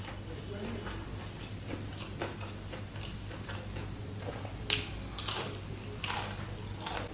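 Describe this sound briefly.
Biting and chewing crispy fried chicken, a KFC boneless chicken strip, with crunches.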